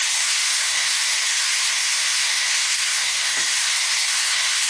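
Young green jackfruit frying in oil in a stainless steel pan, sizzling steadily. The sound cuts off suddenly near the end.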